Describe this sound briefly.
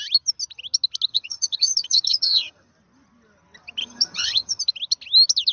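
Wild-caught European goldfinch singing: phrases of fast twittering, trills and rapidly repeated notes in loud bursts, broken by short pauses.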